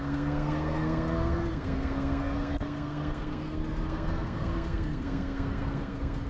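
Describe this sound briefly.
Single-cylinder engine of a KTM Duke motorcycle pulling away and accelerating up through the gears.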